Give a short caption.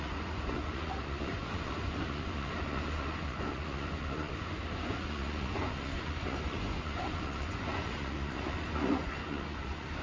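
JR West 223 series 2000 subseries electric train running at high speed, heard from inside the driver's cab: a steady low rumble of wheels on rail with a faint steady whine and a few short ticks.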